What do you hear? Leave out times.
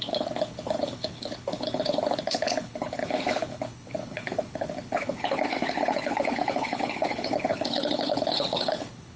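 Water bubbling fast and steadily in a small glass dab rig as a long hit is inhaled through it from a quartz e-nail.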